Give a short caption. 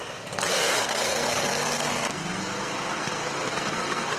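Monster truck engine revving hard and easing off again and again, its pitch climbing and falling as the truck accelerates and drives over crushed cars.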